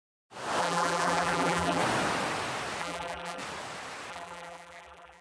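A single wave breaking and washing in: a hiss of surf that starts abruptly after a moment of dead silence, is loudest just after it starts, and slowly fades out over about five seconds.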